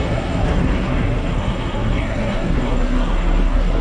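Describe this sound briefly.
City street traffic in the rain: vehicles running past with a steady hiss.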